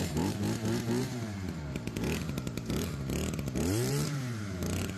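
Two-stroke engine of a Kioritz brush cutter running and being revved with the throttle trigger, its pitch rising and falling several times between idle and high revs.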